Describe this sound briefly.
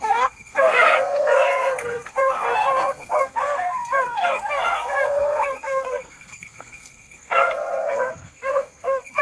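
A pack of beagles baying as they run a rabbit's trail, many voices overlapping.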